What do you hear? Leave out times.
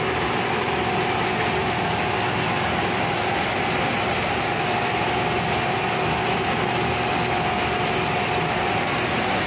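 Steady mechanical hum of a running motor, even in level, with a faint steady whine above it.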